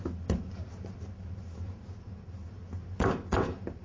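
Hands slapping and pressing bread dough against a wooden worktop while shaping a baguette. There are a few light slaps at the start, then a loud pair about three seconds in and another pair near the end.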